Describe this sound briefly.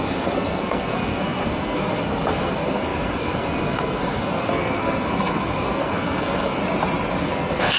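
Three-in-one bottle washing-filling-capping machine running: a steady dense whir and hiss with a few faint ticks.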